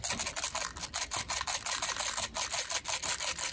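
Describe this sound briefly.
Small candies pouring out of a plastic bottle and clattering into a plastic toy pot.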